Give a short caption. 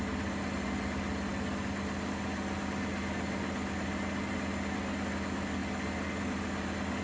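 Commercial front-loading washing machine (Nortec/Primus P6) spinning its drum fast, a steady motor and drum hum.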